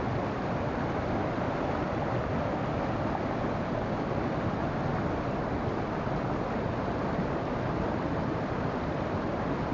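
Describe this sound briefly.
Fast mountain river rushing over and around boulders in shallow rapids: a steady, unbroken rush of water.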